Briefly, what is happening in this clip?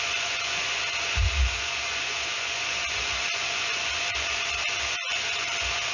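Small 10WS7040 CPAP blower in a 3D-printed soundproofing enclosure, running flat out. It makes a steady airy whoosh with a steady whine over it.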